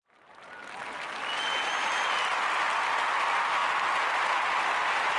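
Audience applause fading in after a brief cut to silence, rising over a couple of seconds and then holding steady, with a short whistle in the crowd early on the swell.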